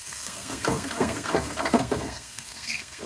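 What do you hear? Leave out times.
Diced onions and whole spices sizzling in oil in a karahi, stirred with a metal spoon.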